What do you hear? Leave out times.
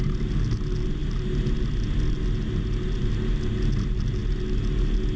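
Light homebuilt aircraft's engine and propeller running steadily, a loud low drone heard from inside the cockpit.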